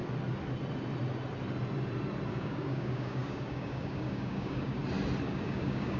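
New York City subway 2 train of R142 cars pulling out of the station: a steady low motor hum over the rumble of wheels on the rails, getting a little louder toward the end as the cars pass.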